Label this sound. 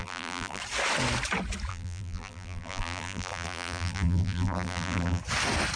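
water splashing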